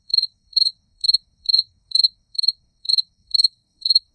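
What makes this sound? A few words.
cricket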